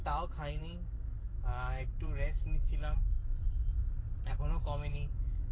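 A man talking inside a moving car, over the car's steady low rumble of engine and road noise in the cabin.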